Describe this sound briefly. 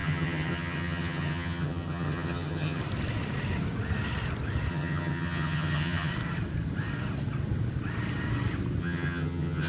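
Homemade foam paddle-wheel RC boat running on water: a small electric motor whining.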